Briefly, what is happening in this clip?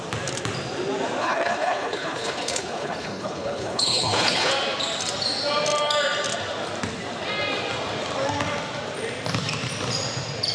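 Basketball game in an echoing gym: the ball bouncing on the hardwood court, sneakers squeaking, and players and spectators calling out.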